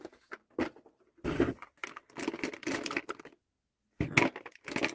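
Small cosmetic product packaging being handled and opened by hand: irregular clicks and rustles, with a sharp click about a second in and bursts of handling noise in the middle and near the end.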